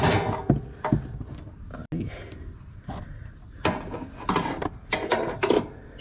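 Irregular scraping, rubbing and light knocking of a riding mower deck's metal linkage rod being worked by hand into its bracket.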